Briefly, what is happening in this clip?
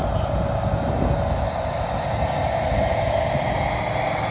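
Heavy diesel road-work machinery, a dump truck and the yellow machine working behind it, running steadily with a heavy low rumble.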